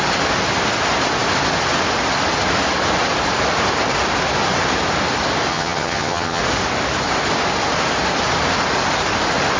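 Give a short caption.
Steady rain falling, an even hiss with no change throughout.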